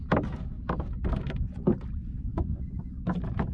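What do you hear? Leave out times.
Steady low hum on a small fishing boat at sea, with a run of sharp clicks and knocks from rods, reels and tackle being handled on board.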